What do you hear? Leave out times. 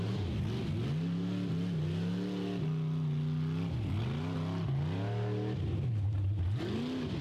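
Rock bouncer buggy's engine revving hard under load while it climbs a steep dirt hill.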